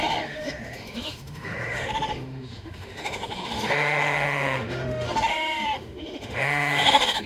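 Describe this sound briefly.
A yard full of young sheep bleating, with many overlapping calls one after another.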